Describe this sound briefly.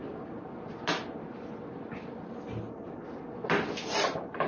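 Scattered light clicks and rustles of a bread maker's power cord being unwound and handled.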